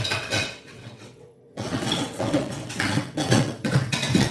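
A metal utensil clinking and scraping against glass kitchenware, in a string of short strokes with a brief pause about one and a half seconds in.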